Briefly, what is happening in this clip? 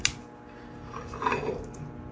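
Steady electrical hum from elevator machine-room equipment.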